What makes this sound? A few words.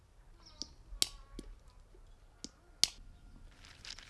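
knocks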